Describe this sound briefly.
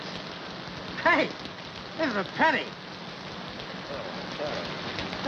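Steady rain falling, an even continuous hiss.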